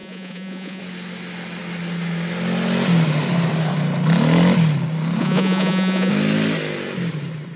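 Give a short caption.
Quad bike engine revving up and down as it is ridden, its pitch rising and falling repeatedly.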